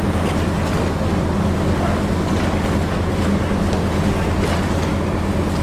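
Moored ferry's engines running with a steady low drone. A few faint knocks sound over it.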